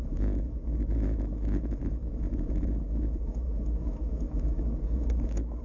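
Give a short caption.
Wind buffeting a camera's microphone on a moving bicycle, a steady loud low rumble, with tyre noise on asphalt and scattered light clicks and rattles as the bike rolls over the road's sealed cracks.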